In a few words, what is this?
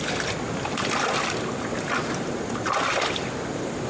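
water splashing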